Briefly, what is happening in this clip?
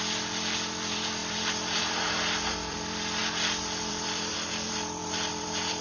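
Gravity-feed airbrush spraying primer onto a plastic model car body.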